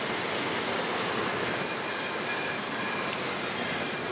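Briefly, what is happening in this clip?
Long freight trains rolling through the canyon: a steady rumble of wheels and cars, mixed with the rush of fast river water.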